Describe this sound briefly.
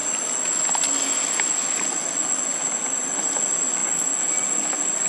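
Insects droning in a steady, high, even tone, with a faint low hum that comes and goes and a few small clicks.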